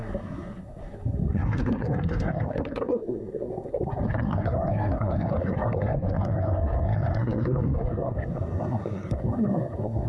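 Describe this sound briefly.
A scuba diver breathing through a regulator underwater: exhaled bubbles rumble and gurgle in long surges.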